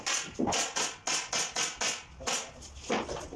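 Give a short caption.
Pneumatic nail gun firing, driving fasteners through roofing shingles into a wooden roof.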